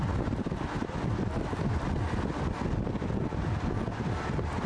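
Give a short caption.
Wind buffeting the microphone as it rides on a moving vehicle, with the vehicle's rumble underneath: a steady, loud, blustery noise.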